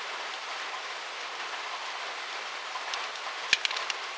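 Steady hiss throughout. A little over three and a half seconds in comes a sharp clack and then a few lighter clicks, as a screwdriver is put down on the tiled floor.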